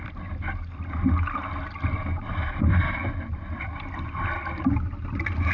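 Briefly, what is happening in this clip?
Lake water slapping and gurgling against the hull of a Sunfish sailboat under sail, heard from a camera mounted on its deck: an irregular run of small splashes and hollow knocks.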